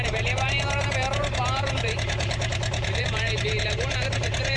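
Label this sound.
boat engine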